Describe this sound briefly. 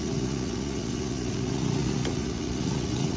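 Pickup truck's engine idling steadily with the hood open.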